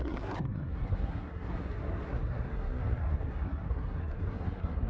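Strong mountain wind buffeting the camera's microphone: a loud, steady, deep rumble.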